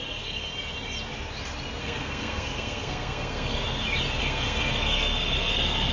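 Steady low background noise that grows slowly louder, with faint bird chirps about four seconds in.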